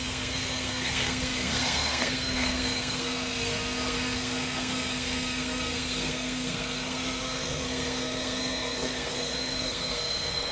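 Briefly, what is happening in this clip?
Radio-controlled scale Tatra 813 8x8 model truck's electric drive motor and gearbox whining steadily as it crawls up a steep rocky slope.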